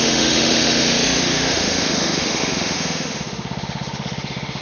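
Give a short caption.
Portable bandsaw sawmill, a Norwood, with its gas engine running under load as the blade saws lengthwise through a log.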